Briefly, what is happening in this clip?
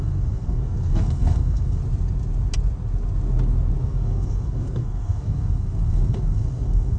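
Steady low rumble of engine and road noise heard inside a car's cabin while driving, with a few faint clicks.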